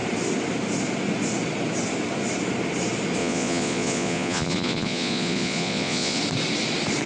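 Automatic tunnel car wash heard from inside the car: a steady rush of water spray and wash machinery with a faint swish repeating about twice a second. About four and a half seconds in comes a burst of loud knocks and slaps against the car body, then two single sharp clicks.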